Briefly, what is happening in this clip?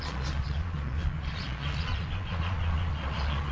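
Backyard chickens, a hen and her older chicks, clucking and chirping.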